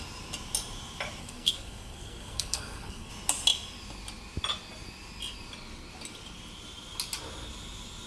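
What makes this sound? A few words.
glass jars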